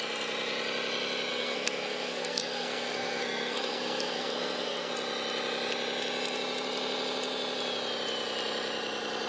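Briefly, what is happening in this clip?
Radio-controlled Caterpillar D9 model bulldozer running through mud, giving a steady engine-like drone that wavers gently in pitch.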